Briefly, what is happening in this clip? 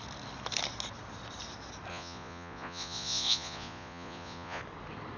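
Cats crunching dry kibble.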